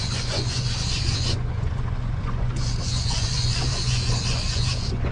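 Suzuki 140 four-stroke outboard idling as a steady low hum, under wind and water noise. A high hiss cuts in and out in three stretches.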